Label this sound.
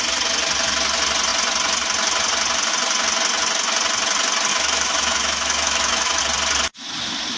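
diesel engine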